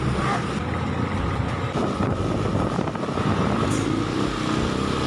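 Motorcycle riding in city traffic heard from a helmet chin-mounted camera: the engine running under a steady rush of wind and road noise, with a rising tone about two and a half seconds in.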